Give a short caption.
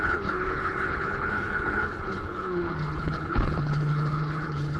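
Two-stroke 125 cc KZ shifter kart engine heard onboard at speed, its pitch rising again and again as it revs up and dropping back at each gear change.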